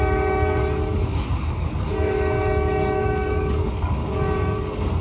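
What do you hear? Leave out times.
Diesel freight locomotive's air horn sounding several blasts, a chord of steady tones: one long blast.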